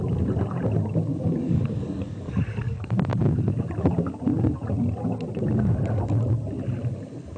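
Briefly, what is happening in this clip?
Underwater recording: a low, uneven rumble of water moving around the submerged camera, with scattered clicks and knocks.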